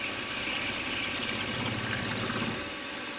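A mill-drill running a 3.8 mm drill through a brass carburettor valve: a steady high motor whine with a pulsing level. The whine and level drop away for under a second about two and a half seconds in, then come back.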